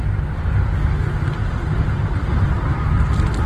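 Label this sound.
jet aircraft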